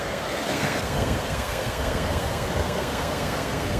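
Sea waves breaking and washing over shoreline rocks: a steady rushing surf that swells slightly about a second in and cuts off abruptly near the end.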